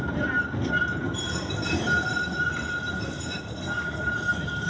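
Z-class tram passing, its steel wheels squealing on the rails in a steady high tone, with higher squeal tones joining about a second in, over the rumble of the running gear.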